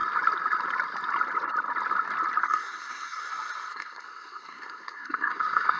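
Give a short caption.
Scuba diver's exhaled bubbles bubbling from the regulator, heard underwater.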